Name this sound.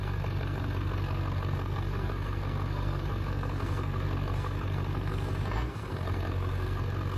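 diesel engine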